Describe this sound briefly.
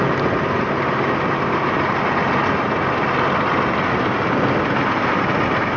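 Peterbilt semi truck's diesel engine idling steadily.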